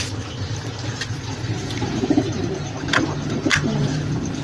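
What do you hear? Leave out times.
Domestic pigeons cooing softly in a loft, low wavering coos over a steady low hum.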